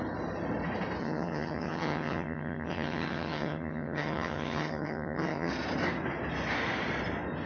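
Freight train of gondola cars rolling past at steady speed with a continuous rumble and no clickety-clack over newly laid track. A higher hiss swells and fades several times.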